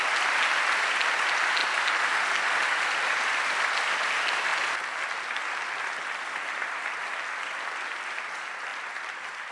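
Large audience applauding. The clapping starts all at once, holds steady for several seconds, then gradually dies down over the second half.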